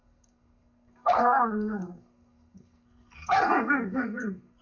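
A dog barking twice during rough play-wrestling with another dog. Each bark starts sharply and drags out for nearly a second, falling in pitch, and the two come about two seconds apart.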